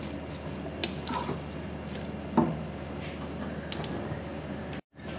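Wooden spoon stirring wet raw minced mutton with spices and a little water in a metal pot: soft squishing with occasional scrapes and clicks against the pot, over a steady low hum. The sound cuts out briefly about four and a half seconds in.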